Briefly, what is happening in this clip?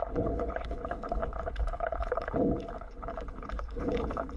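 Underwater sound heard through a camera housing: water gurgling and swishing over a steady hum.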